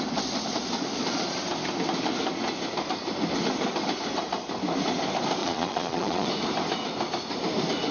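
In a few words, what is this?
freight train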